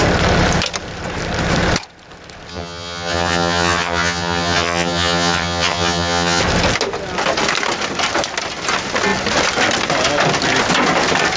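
Large hailstones falling hard and striking, a dense irregular clatter of many sharp cracks. The clatter drops away suddenly a little over one and a half seconds in, then builds again.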